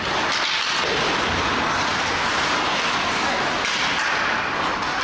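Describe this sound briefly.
Ice hockey play: skate blades scraping and carving the ice in a steady hiss, with occasional faint knocks of sticks and boards.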